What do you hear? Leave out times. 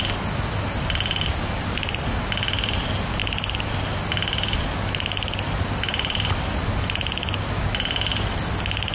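Night chorus of insects, a steady high shrilling with a faint regular pulse.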